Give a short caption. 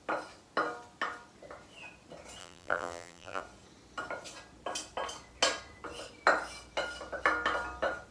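Metal spoon scraping and knocking against a stainless steel saucepan as spiced par-boiled rice is scooped out.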